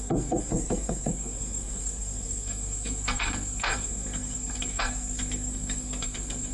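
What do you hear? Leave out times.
Knocking on a wooden door.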